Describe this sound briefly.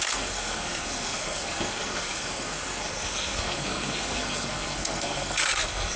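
Outdoor ambience with a steady background hiss and faint bird chirps, broken by three sharp clicks or knocks.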